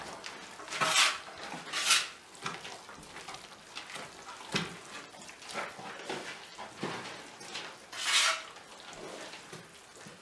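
Kitchen utensils and dishes clinking and scraping as a cake is being mixed, in irregular small knocks with three louder strokes.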